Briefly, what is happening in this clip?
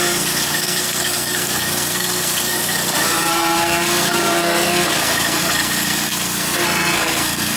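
Small petrol engine driving a 2-in-1 chaff cutter and grain mill, chopping green stalks while grinding grain at the same time. The engine's note dips briefly again and again as it labours under the load of the feed.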